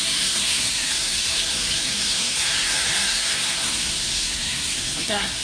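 Steady hiss of compressed air, loud and even, in a tire shop. Men's voices come in briefly near the end.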